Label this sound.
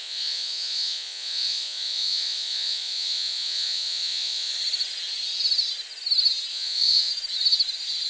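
insects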